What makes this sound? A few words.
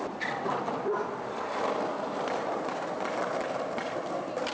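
skateboard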